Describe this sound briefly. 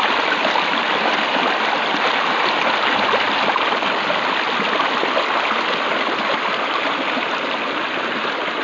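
Small, shallow, fast stream rushing and splashing over stones: a steady, full water noise that grows gradually a little quieter over the half minute.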